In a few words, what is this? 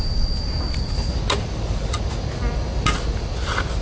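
handling noise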